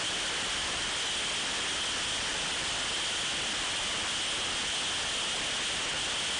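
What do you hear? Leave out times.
Loud, steady wind rush on the camera's microphone from riding at motorway speed, an unbroken hiss that buries the motorcycle's engine.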